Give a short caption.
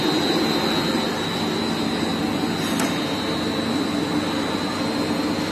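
EDW-15 bead mill with its two pumps running steadily on a test run, a constant machine noise with a thin high whine over it.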